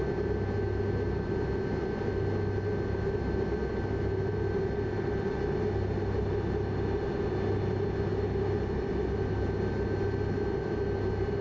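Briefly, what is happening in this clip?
Tupolev Tu-154B-2's three rear-mounted Kuznetsov NK-8-2U turbofans running while the airliner taxis, heard from inside the passenger cabin.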